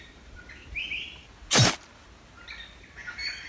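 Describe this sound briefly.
Songbirds calling.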